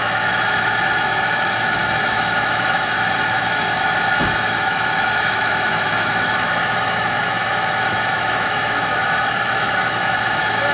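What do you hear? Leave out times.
Off-road SUV engine idling steadily.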